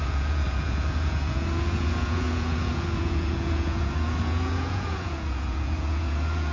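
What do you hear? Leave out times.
Heavy diesel engine of construction machinery running continuously, with a strong low hum and a pitch that wavers up and down as it revs.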